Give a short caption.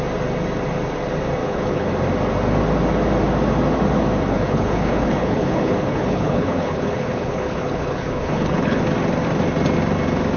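Scania East Lancs OmniDekka double-decker bus running, heard inside the lower deck: steady engine and road noise with a thin steady whine.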